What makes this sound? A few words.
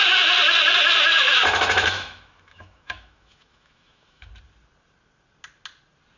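impact driver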